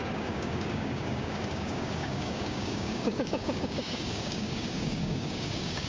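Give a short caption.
Steady rain falling.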